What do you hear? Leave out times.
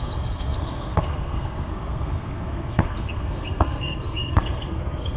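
A basketball bouncing on an asphalt court.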